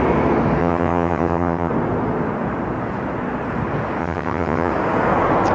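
Steady rushing outdoor background noise, dipping slightly in the middle and swelling again toward the end.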